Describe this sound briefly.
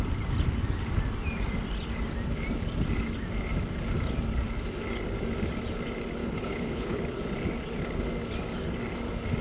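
Riding noise from a bicycle on asphalt: wind on the action camera's microphone and tyre rumble, with a steady hum and a few faint, short high chirps.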